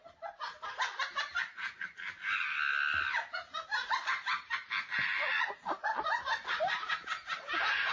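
A person laughing hard, in rapid, continuous bursts of several a second.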